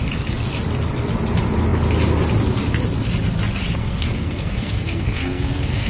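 Water from a garden hose spraying onto a wet dog's fur and splashing onto concrete, a steady hiss.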